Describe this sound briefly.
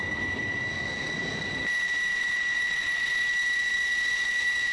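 F-16 fighter jet engines running at taxi power: a steady high-pitched whine over a low rumble.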